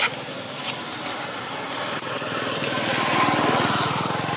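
A small engine running by, growing louder through the second half and peaking about three and a half seconds in, with a couple of sharp clicks before it.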